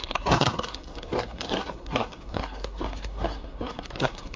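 Biting into a crispy puffed-corn and sesame bar, then chewing it: a loud crunch at the bite followed by a steady run of crisp, crackling crunches, close to a clip-on microphone.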